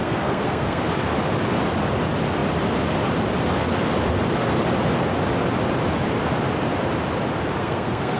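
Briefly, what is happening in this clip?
Rough winter sea breaking over a rocky shore.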